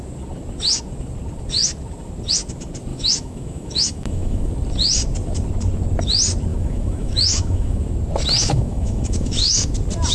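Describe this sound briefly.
Young quail peeping.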